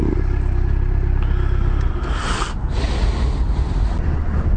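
Steady low engine rumble, with a short hiss about two and a half seconds in.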